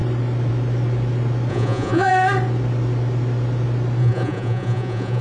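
A domestic cat meowing once, a short rising call about two seconds in, over a steady low electrical hum.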